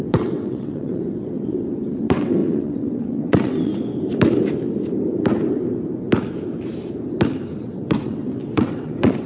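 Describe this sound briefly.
Basketball bouncing on an outdoor hard court as a player dribbles.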